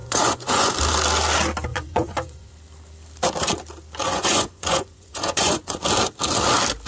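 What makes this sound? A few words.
scraping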